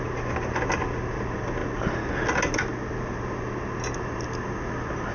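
Phillips screwdriver backing screws out of a sheet-metal UPS battery cover panel: a few faint scattered metallic clicks and scrapes, with a small cluster of them about halfway through.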